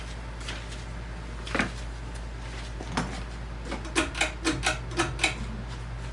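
Fanimation Huxley ceiling fan running on low in reverse with a faint steady hum. Light clicks and taps come now and then, in a quick run about halfway through.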